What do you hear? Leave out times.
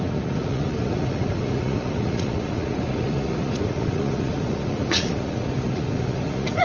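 Steady road and engine noise inside the cabin of a moving vehicle.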